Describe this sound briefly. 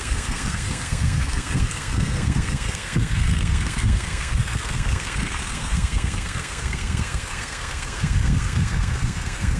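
Small stream running in a shallow cascade over dark rock.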